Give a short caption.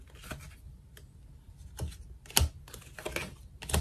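Tarot cards being handled and dealt from the deck onto a table: faint, irregular light clicks and taps of card stock.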